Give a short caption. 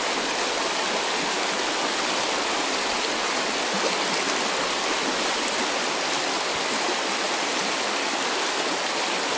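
Mountain river rushing steadily, a fast, strong current.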